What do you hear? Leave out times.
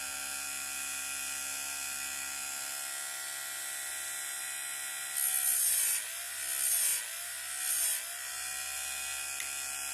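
Electric chainsaw-chain grinder switched on, its motor running with a steady hum and whine.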